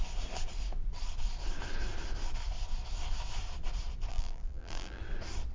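A cloth rag rubbing gel stain into a bare wooden test block in a series of back-and-forth strokes with short pauses between them.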